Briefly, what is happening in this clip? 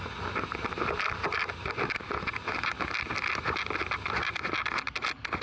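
Old truck's engine idling as it warms up after a cold start, heard through a camera on the hood, with a steady rumble and a fast irregular clicking rattle.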